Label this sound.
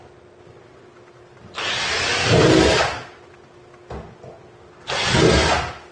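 cordless drill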